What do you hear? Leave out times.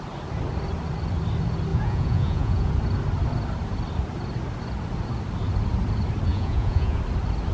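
A cricket chirping steadily, a faint high chirp repeated at even spacing, over a low, fluctuating rumble, with a few scattered bird chirps.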